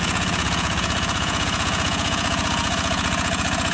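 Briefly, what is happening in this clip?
Single-cylinder diesel engine of a two-wheel hand tractor running steadily with a rapid, even beat as it drives steel mud wheels through a flooded rice paddy.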